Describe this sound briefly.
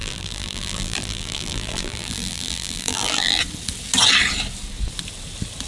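Sliced wild mushrooms and vegetables sizzling in a frying pan, with louder scrapes of stirring now and then.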